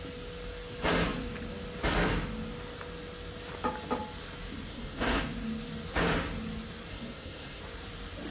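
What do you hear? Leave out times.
Steam locomotive standing while it takes on water.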